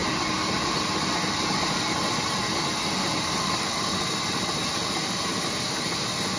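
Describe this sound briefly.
Large sawmill band saw running and ripping lengthwise through a teak log, a steady noise with a few sharp knocks.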